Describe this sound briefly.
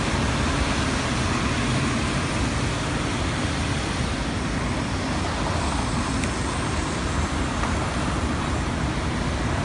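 Busy city street traffic: cars and buses passing in a steady rumble.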